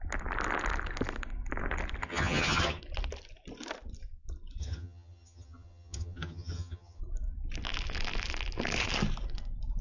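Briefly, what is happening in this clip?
Crunchy bingsu slime, slime packed with small plastic beads, being worked close to the microphone. It gives bursts of squishing and crackling with short pauses.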